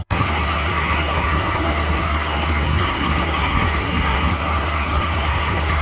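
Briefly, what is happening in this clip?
Steady train noise.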